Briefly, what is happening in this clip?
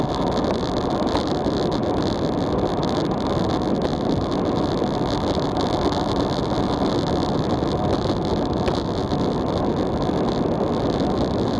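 Steady rush of wind over an action camera's microphone on a road bike coasting downhill at about 45 km/h, mixed with road noise from the tyres. A few brief knocks come through.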